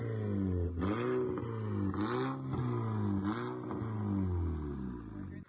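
Audi TT's engine revved repeatedly while parked, the pitch climbing and falling back with each blip of the throttle. The sound drops away near the end.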